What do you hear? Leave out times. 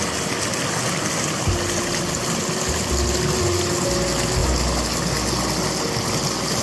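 Small woodland stream rushing and splashing over rocks, a steady hiss of running water. A low rumble comes and goes underneath it.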